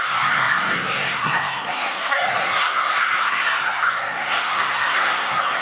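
A crowd of schoolchildren shouting and cheering on runners, many high voices overlapping in a steady din, echoing in a sports hall.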